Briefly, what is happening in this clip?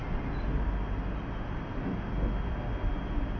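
Cabin running noise of a KTM Class 92 electric multiple unit under way.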